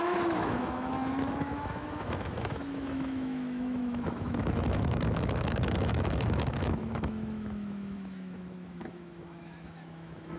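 Sports car engines accelerating side by side. An engine note climbs in pitch as it revs, drops back, and climbs again, with a stretch of loud rushing noise about four and a half seconds in. Near the end the engine settles to a lower, steady note that slowly falls as it eases off.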